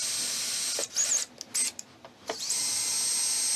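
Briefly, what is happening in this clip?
Cordless drill running in about five short bursts of high-pitched whine.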